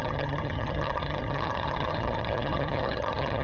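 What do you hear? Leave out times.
Mountain bike rolling downhill on a gravel and grass track: wind rushing over the GoPro's microphone with the tyres rumbling and the bike rattling over stones.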